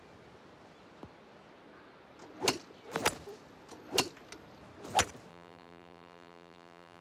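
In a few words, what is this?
knock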